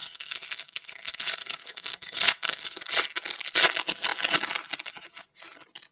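Foil wrapper of a 2019 Panini Phoenix football card pack crinkling and tearing open in the hands: a dense run of crackles that dies away about five seconds in.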